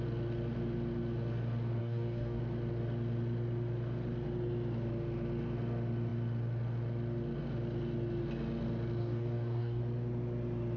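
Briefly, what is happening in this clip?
2018 Scag V-Ride II stand-on mower running steadily while cutting grass, its engine holding an even, unchanging pitch.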